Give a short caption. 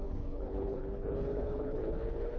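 Ford Mustang Shelby GT500's supercharged V8 heard from inside the cabin at racing speed. The engine note climbs in pitch under full throttle, drops away under braking and downshifts, and climbs again several times, over a heavy constant rumble of road and wind noise.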